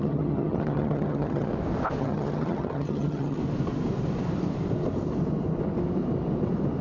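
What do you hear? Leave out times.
Motorcycle riding on the road.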